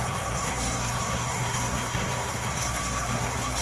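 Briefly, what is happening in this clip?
Atlas metal lathe running steadily under power while a boring bar cuts inside the bore of a 2-inch hex stock workpiece: an even machine hum with a thin steady high tone.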